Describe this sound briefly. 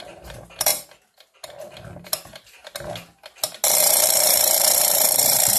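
A 1940s Chronotechna alarm clock's alarm being wound by its key, with only faint handling clicks and no ratchet clicking, since its torsion-spring winding is meant to be silent.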